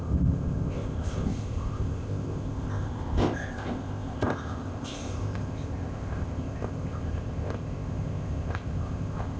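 Steady low rumble of an idling heavy-truck diesel engine, with a few scattered short clicks and knocks over it.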